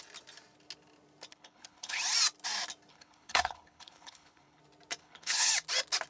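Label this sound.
drill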